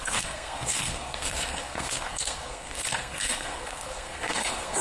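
Mukbang eating sounds: chewing and wet mouth clicks while eating nasi Padang with rendang, as a run of short irregular clicks, with one louder brief crackle near the end.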